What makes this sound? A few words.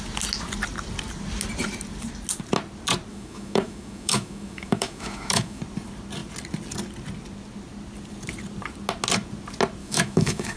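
slime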